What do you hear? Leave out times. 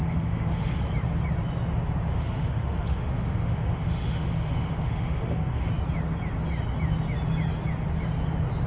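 Wild birds chirping and calling in a dawn chorus: many short chirps and several quick trilled runs of notes, over a steady low rumble.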